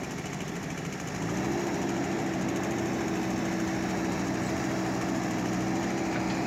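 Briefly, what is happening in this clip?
JCB backhoe loader's diesel engine running under load as the rear backhoe digs.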